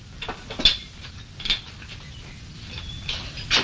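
Crockery being handled: a teapot and china knocking and clinking against each other and the counter, about five separate clinks, a few with a short bright ring.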